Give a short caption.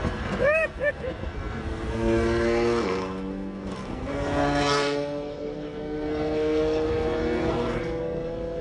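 BMW M3 engine heard from inside the cabin at freeway speed.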